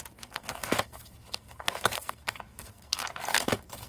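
Clear plastic sleeves of a sticker binder crinkling and rustling as the pages are flipped and handled, with a scatter of small crackles, busiest about half a second in and again near the end.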